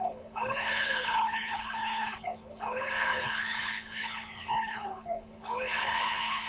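A baby crying: a string of wails about a second long each, rising and falling in pitch.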